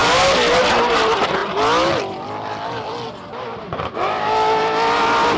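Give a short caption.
Speed Energy trophy truck's engine running hard at high revs.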